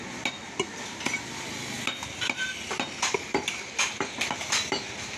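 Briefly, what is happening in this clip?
Meat cleavers chopping beef on wooden log chopping blocks.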